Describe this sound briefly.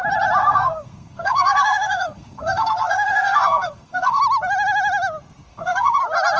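Common loons calling in a run of quavering, laughing tremolo calls, one call after another, with two short pauses.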